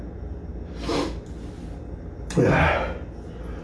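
A man breathing hard against the burn of a Moruga Scorpion chili pepper: a short sharp breath about a second in, then a louder, longer gasp with some voice in it about two and a half seconds in.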